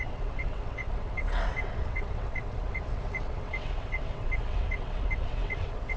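Steady low hum of a car idling at a standstill, heard inside the cabin, with a faint short high beep repeating about two and a half times a second. A brief soft rustle comes about one and a half seconds in.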